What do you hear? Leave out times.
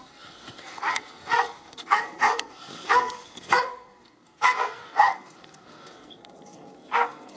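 Dogs barking repeatedly.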